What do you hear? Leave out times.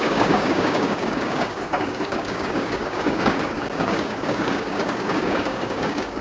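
Steady hiss of light rain, with a few faint ticks of drops.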